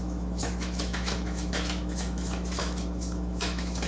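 A deck of tarot cards being shuffled by hand: many soft, quick flicks and slides of the cards, a few a little louder than the rest. A steady low hum runs underneath.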